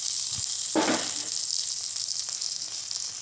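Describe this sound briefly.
Spiced onion masala and potato pieces sizzling in hot oil in a coated kadai, stirred with a flat spatula. The sizzling comes in stretches that stop abruptly.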